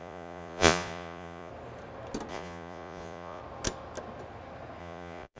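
Safety disconnect switch handle thrown to off with one loud metal clunk about half a second in, followed by two lighter clicks, as power to an overhead crane is locked out. A steady low background hum runs underneath.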